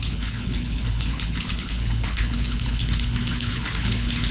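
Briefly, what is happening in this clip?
N-scale model train running along the layout's track: a low steady hum with an on-off tone, dotted with many small irregular clicks of the wheels over rail joints and turnouts.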